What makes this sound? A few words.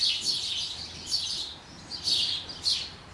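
bird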